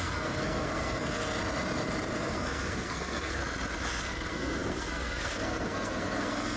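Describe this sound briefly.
Aprilia Tuareg 660's parallel-twin engine pulling the bike along a dirt trail, its note rising and falling as the throttle is rolled on and off. A steady rush of wind and tyre noise runs underneath.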